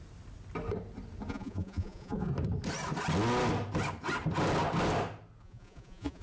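Cordless drill driving screws through a piano hinge into a wooden cabinet. The motor runs in several short spurts about halfway through, speeding up and slowing with the trigger, after a few knocks of handling.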